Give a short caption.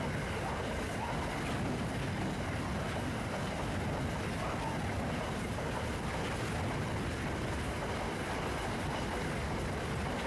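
Wagons of an iron ore freight train rolling past at close range: a steady, loud, continuous noise of steel wheels running on the rails.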